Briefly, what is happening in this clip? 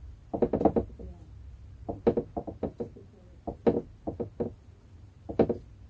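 Light knocks and taps in irregular clusters, a paintbrush and paint containers being handled on a wooden work table.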